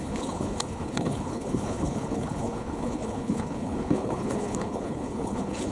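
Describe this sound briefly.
Steady hum of an indoor ice arena, with scattered short, faint clicks and scrapes.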